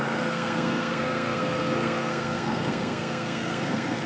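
Small gasoline engine of a cart-mounted pressure washer running steadily at constant speed.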